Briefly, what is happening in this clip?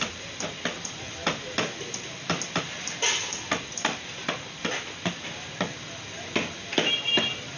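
Small hammer tapping a metal chisel against the plastic lid of a lead-acid battery.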